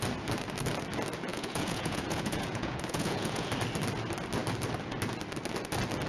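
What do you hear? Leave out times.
Mascletà firecrackers going off in a dense, unbroken barrage of rapid bangs, so close together that they merge into one continuous crackling din with no pauses.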